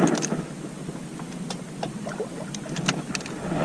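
Handling noise from a baitcasting rod and reel held against a chest-mounted microphone: sleeves rustle about the first half-second, then a few scattered sharp clicks from the reel and the angler's hands over a low, steady background hiss.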